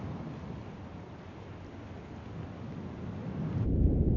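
Open-sea water ambience, a soft steady wash around a small floating raft. About four seconds in the sound turns abruptly muffled and deep: the highs vanish and a louder low underwater rumble takes over.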